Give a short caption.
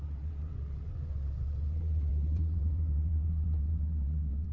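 C3 Chevrolet Corvette's V8 running at low speed, a steady low exhaust note that grows louder near its tailpipes.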